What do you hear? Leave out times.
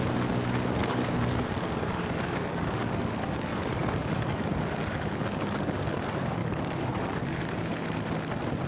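Motor scooter being ridden through traffic, its engine note rising and falling as it speeds up and eases off, under steady rushing noise.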